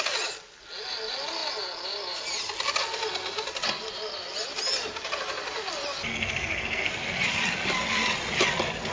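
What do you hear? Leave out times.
Traxxas TRX-4 scale RC crawlers' electric motors and gears whining as they creep over rock, the pitch wavering with the throttle, with a few sharp knocks of the trucks against the stone.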